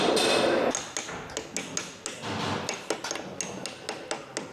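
Quick, light hammer taps on a steel locknut on a pump driveshaft, about three to five a second, tapping the nut's threads straight so it will thread on. The taps begin after a louder burst of noise that dies away about a second in.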